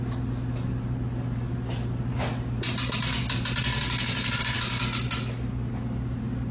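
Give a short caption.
Workshop handling sounds while a milling vise is swapped on the mill table.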